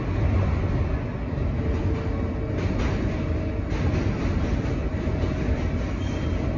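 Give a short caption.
New York City R142A subway car running along the track, heard from inside: a steady low rumble of wheels and running gear, with a few faint, brief squeals from the wheels.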